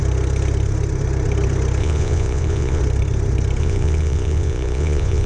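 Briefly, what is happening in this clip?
Farmall H tractor's four-cylinder engine running steadily close to the microphone as the tractor is driven slowly.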